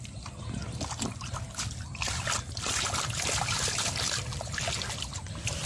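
Splashing and sloshing in shallow muddy water as a catfish is grabbed by hand, irregular splashes coming thicker from about two seconds in.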